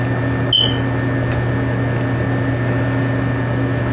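A steady low electrical hum with a faint hiss, and one short high-pitched beep about three quarters of a second in.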